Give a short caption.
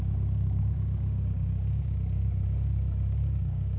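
Mitsubishi Lancer Evolution X turbocharged four-cylinder, fitted with a new ETS exhaust manifold and smaller-housing turbo, running steadily at idle. Its note wavers slightly a couple of times.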